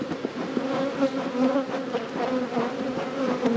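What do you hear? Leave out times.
Honey bees from an opened hive buzzing loudly in a steady hum.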